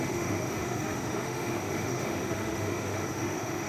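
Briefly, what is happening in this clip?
Manual engine lathe running steadily while a boring bar cuts the inside of a large ring-shaped workpiece: an even, unbroken noise of the machine's drive and the cut, with no pauses or changes.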